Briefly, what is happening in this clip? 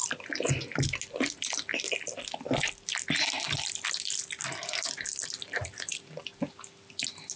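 Close-miked eating of tender braised pig's trotters: irregular biting and chewing, a run of short clicks and smacks with uneven gaps.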